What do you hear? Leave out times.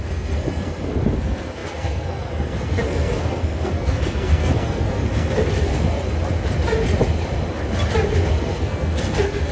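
A TasRail coal train passing close by.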